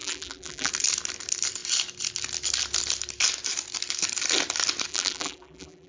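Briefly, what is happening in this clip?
Foil trading card pack wrappers being torn open and crinkled by hand, in two bouts of dense crackling.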